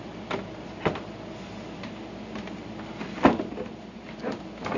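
Wooden beehive frames knocking against one another and against a plastic storage tub as they are handled and set in: a few separate sharp knocks, the loudest about three and a half seconds in.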